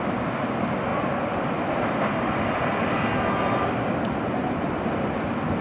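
Freight train of silo wagons rolling away along the yard tracks: a steady rumble of wheels on rail, with a faint thin metallic squeal between about a half and three and a half seconds in.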